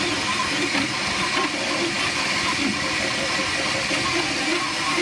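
Flashforge Dreamer 3D printer running a print: its stepper motors whir in short, shifting tones as the extruder traces small circles, over a steady hiss.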